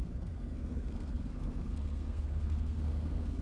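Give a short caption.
Steady low rumble of a car driving along a road, as road and engine noise heard from inside.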